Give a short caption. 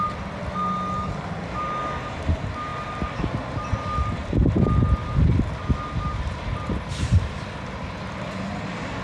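2011 Freightliner M2 dump truck with a Cummins ISC diesel.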